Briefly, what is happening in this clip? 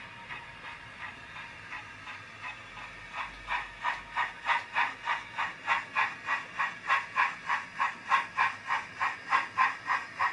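Steam locomotive sound from a Zimo MX645R decoder loaded with a Digitrains 4MT sound project, played through the twin speakers of a 7mm-scale Ivatt 2MT model.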